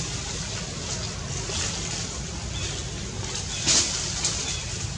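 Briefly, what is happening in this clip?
Steady wind rumble and hiss on the microphone.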